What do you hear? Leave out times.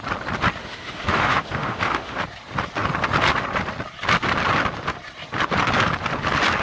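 Passenger coach running along the line at speed, heard from its open doorway: a steady rumble of wheels on rail, with rushing air that swells and fades unevenly.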